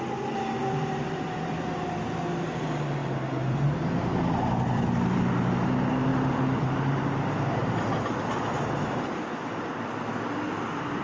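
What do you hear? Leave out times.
Federal Signal Q2B-type fire apparatus sirens.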